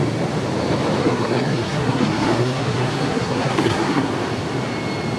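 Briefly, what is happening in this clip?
Steady rumble of boat engines running through the surf of a rough inlet, with breaking waves and wind on the microphone.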